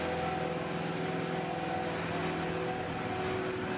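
Caterpillar compact track loader's diesel engine running at a steady speed, with an even, unchanging pitch.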